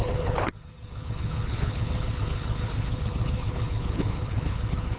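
Motorcycle engine idling with a steady, even low throb; a sharp click about a second in.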